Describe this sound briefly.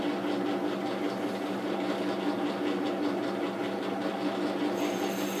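Metal lathe starting up and running with a steady gear hum.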